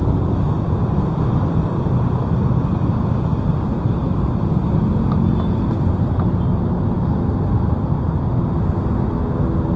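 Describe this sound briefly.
Steady busy road traffic: engines and tyres of passing vehicles.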